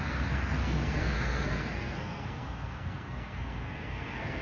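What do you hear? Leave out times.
Road-vehicle rumble under wind noise buffeting the microphone.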